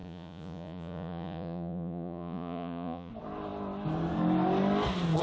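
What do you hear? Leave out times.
Volkswagen Golf Mk1 slalom car's engine being driven hard, revving up and easing off as it threads the cones.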